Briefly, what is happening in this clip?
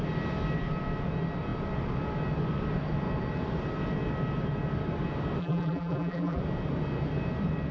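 Boeing 777-200's twin jet engines at low taxi power as the airliner taxis: a steady rumble with a constant high whine over it.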